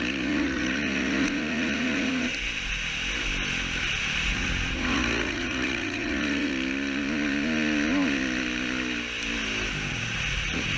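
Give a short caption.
Dirt bike engine revving up through the gears and backing off, over and over, heard from a helmet-mounted camera; the pitch climbs in repeated steps and falls away when the throttle comes off.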